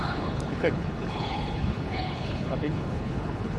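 Steady background hum of an indoor badminton arena between rallies, with a few brief high squeaks about half a second and one and a half seconds in, and a man saying "okay" about half a second in.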